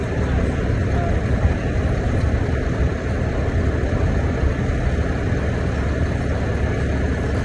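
Wind buffeting the microphone: a steady low rumble that rises and falls irregularly.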